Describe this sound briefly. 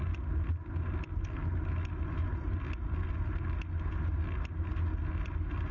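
Steady loud rumble of wind and road vibration picked up by a GoPro Hero 2 clamped to a bicycle's seat post as the bike rolls along asphalt, with many small knocks and rattles running through it.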